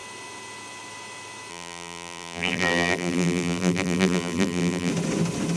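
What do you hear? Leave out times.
Crossed-gantry 3D printer.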